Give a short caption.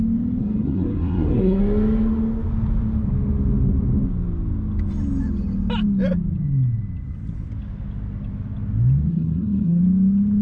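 BMW 760Li V12 running through a straight-piped exhaust with the resonators and mufflers removed, heard from inside the cabin while driving.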